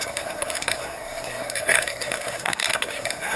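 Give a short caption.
Muffled underwater sound heard through a GoPro's waterproof housing being drawn through the water on a fishing line: a steady dull rush of water.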